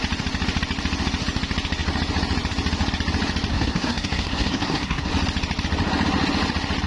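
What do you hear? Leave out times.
Stationary diesel engine running steadily under load, belt-driving a homemade circular saw bench that rips a waru (sea hibiscus) log into battens.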